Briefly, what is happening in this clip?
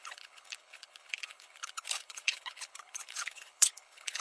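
Irregular clicks, taps and short scrapes of metal hand tools and ignition parts being worked by hand in the engine bay of a Chevy 305 small-block during a tune-up.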